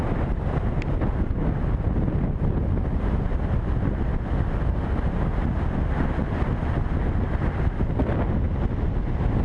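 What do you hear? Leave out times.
Suzuki Boulevard cruiser motorcycle running at steady highway speed, engine and tyre noise under heavy wind rushing over the microphone. The sound holds steady, with no rise or fall in revs.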